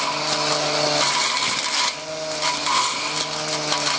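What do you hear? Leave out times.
Angle grinder converted into a grass cutter, running with a metal blade and cutting through weeds and grass: a steady motor whine with the hiss of the cutting.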